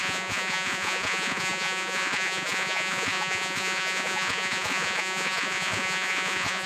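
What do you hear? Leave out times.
Shuttle power looms running, a continuous fast rhythmic clatter of the shuttle being picked and the reed beating up the weft.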